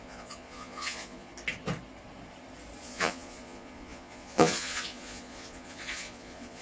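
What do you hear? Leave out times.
Kitchen handling sounds: a handful of scattered knocks and clatters of things being picked up and set down.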